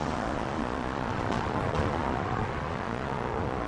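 Steady background road traffic noise, an even hum with no single vehicle standing out, and two faint ticks near the middle.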